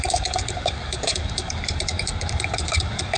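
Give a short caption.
A metal spoon clicking and scraping against the inside of a stainless steel camp cup while stirring instant mashed potatoes, in rapid, irregular clicks.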